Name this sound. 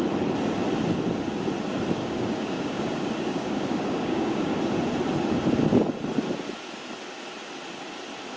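vehicle engine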